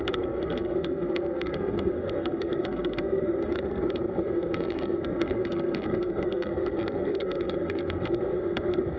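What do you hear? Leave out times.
Steady riding noise of a road bicycle on the move.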